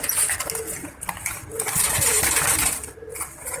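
Caged domestic pigeons: faint low cooing mixed with scattered light clicks and rustling as the birds shift about.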